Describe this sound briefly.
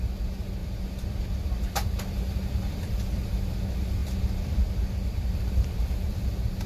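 Cabin rumble inside an Airbus A380 taxiing after landing.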